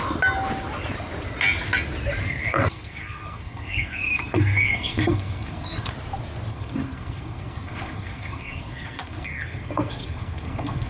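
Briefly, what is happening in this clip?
Wooden spoon knocking and scraping as fresh butter is scooped out of a wooden butter churn into a steel pot, a string of sharp clicks and knocks. Birds chirp now and then in the background.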